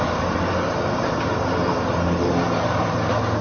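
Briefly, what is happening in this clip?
Backpacking canister gas stove burning steadily under a pot of water being heated toward the boil: a continuous, even rushing noise.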